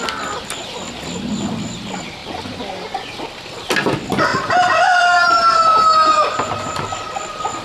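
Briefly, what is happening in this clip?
A rooster crowing again and again.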